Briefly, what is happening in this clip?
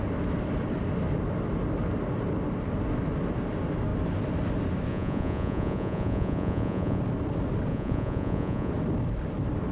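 Car cabin noise at highway speed: a steady rumble of tyres and engine.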